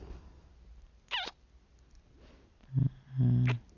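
A man's soft, low, closed-mouth 'mm-hmm' hum near the end, in two short parts, ending in a light lip smack. About one and a half seconds in, a brief, squeaky, wet kissing sound close to the microphone.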